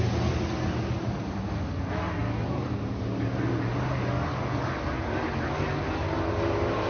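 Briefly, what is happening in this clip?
A pack of Pro-Truck dirt-track race trucks running together around the oval, their engines heard from the grandstand as a steady, loud mix of several engine notes that wavers slightly as the trucks go through the turns.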